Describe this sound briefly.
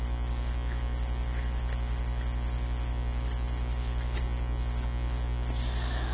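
Steady low electrical mains hum.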